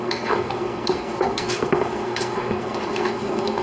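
A spoon scraping and clicking against a steel wok as cauliflower in thick sauce is stirred, a sharp click every half second or so, over the steady buzzing hum of an induction cooker.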